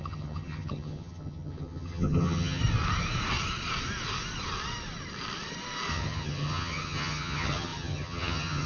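Spinning reel's drag whining in a wavering, rising-and-falling pitch as a hooked fish pulls line off, over wind and water noise on the microphone.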